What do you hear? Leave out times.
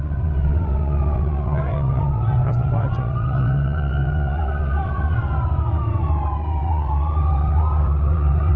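Loud muscle-car engines rumbling.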